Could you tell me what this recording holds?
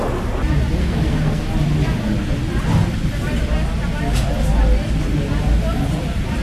airport ambient sound
ambient sound at São Paulo airport, Brazil
airport, call, flight, sound